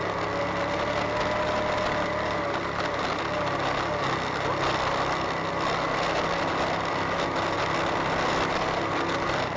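Engine of a four-seat side-by-side UTV running steadily as it drives along a rough dirt trail, under a steady rushing noise.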